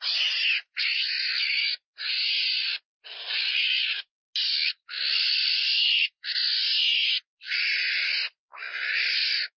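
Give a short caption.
Mongoose (chồn đèn) calls played as a hunting lure.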